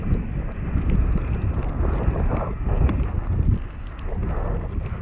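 Wind rushing over an action camera's microphone during a fast mountain-bike descent, with the tyres rumbling on a wet gravel trail and scattered knocks and rattles from the bike over rough ground.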